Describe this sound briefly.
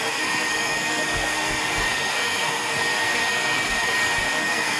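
Canister vacuum cleaner running steadily, a whooshing hiss with a high whine, with a few soft knocks as the floor nozzle and hose bump on the hardwood floor.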